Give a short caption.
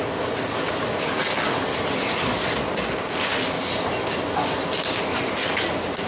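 Paper plates and food being handled on a workbench: a few short scrapes and knocks.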